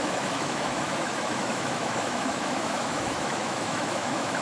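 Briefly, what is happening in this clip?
Stream flowing over rock slabs and small cascades: a steady, even rush of water.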